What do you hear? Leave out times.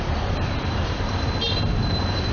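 City street traffic: a steady rumble of passing vehicles.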